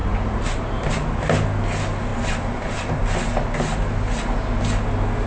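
A hand rubbing and mixing dry flour with a little oil in a plastic bowl: a steady run of soft scratchy strokes, two or three a second, with one sharper knock about one and a half seconds in.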